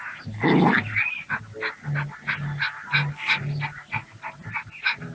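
Small dog panting quickly, with a louder burst about a second in.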